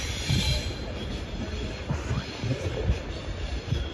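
Class 390 Pendolino electric train pulling away and drawing off into the distance: a low rumble of wheels on track with irregular low thuds and faint wheel squeal.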